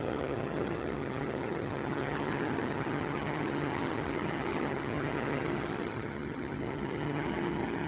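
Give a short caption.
Sea waves washing steadily, with wind buffeting the microphone.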